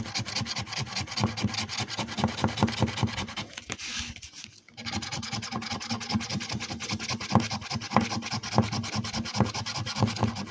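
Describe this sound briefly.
Scratchcard's latex coating being scratched off in quick, repeated strokes.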